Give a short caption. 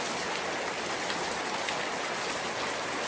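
Soft, steady rain falling, an even hiss with a few faint drop ticks scattered through it.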